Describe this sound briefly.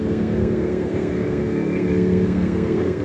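City street traffic.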